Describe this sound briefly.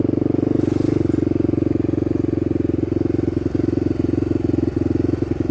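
Honda dual-sport motorcycle engine running while the bike is ridden.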